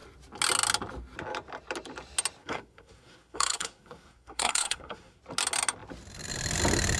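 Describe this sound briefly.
Socket ratchet wrench clicking in about ten short bursts as nuts are run down on bolts through a wooden backing plate for the outboard lift mount.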